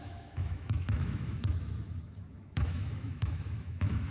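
Basketballs bouncing on a hardwood gym floor: about seven irregularly spaced thumps, each echoing briefly in the large hall.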